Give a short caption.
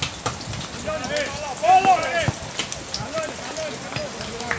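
Scattered shouts and calls from players and onlookers at a football match, heard from a distance over a steady hiss.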